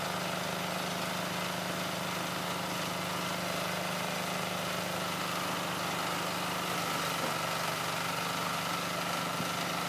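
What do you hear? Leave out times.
Small single-cylinder engine powering a coconut-frond shredder, running steadily at a constant speed with no change in load.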